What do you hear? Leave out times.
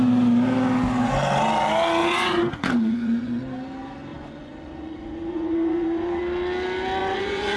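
Lamborghini Aventador SVJ V12 with a Gintani F1 exhaust, accelerating hard. Its pitch climbs in long pulls and drops suddenly at each upshift, with sharp cracks at the shifts.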